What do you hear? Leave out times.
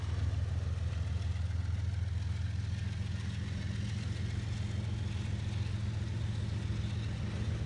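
Freight cars of a CSX manifest train rolling slowly past at close range.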